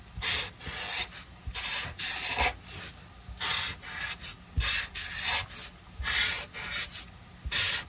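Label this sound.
marker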